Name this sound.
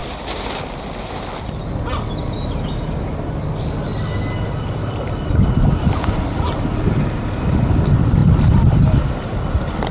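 wind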